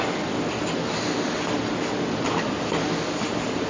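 Puzzle pieces tapping against an inset puzzle board as a toddler fits them in: two short sharp clicks about three seconds apart and a fainter tap between them, over a steady background hiss.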